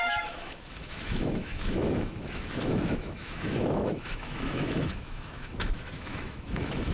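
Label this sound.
wind noise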